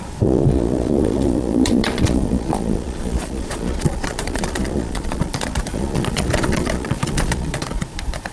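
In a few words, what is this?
keyboard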